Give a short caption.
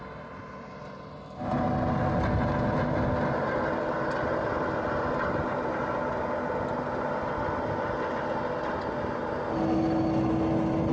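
Fendt tractor running steadily while it pulls a PTO-driven Rotadairon RX 300 NIV soil preparer/stone burier working the soil. The sound shifts abruptly in level and character a few times.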